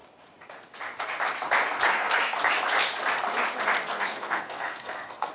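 Audience applauding: a round of hand clapping that builds about a second in and fades toward the end.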